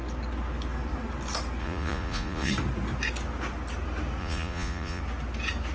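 Eating at a table: a few scattered crisp clicks and crunches from chewing raw cucumber and a knife and fork touching a plate, the sharpest click about two and a half seconds in, over a steady low hum.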